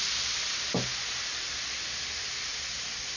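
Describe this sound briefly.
Baking soda and vinegar fizzing inside a toy volcano as the vinegar goes in and foam overflows.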